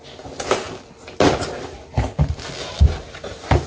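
A cardboard shipping box being picked up and handled: several knocks and scuffs, the loudest about three seconds in.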